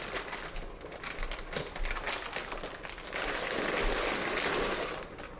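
Pot of water at a rolling boil, bubbling with a dense, quick crackle of clicks. About three and a half seconds in, dry pasta is poured from a plastic bag into the water, a louder rush of rattling and splashing that lasts over a second before the bubbling carries on.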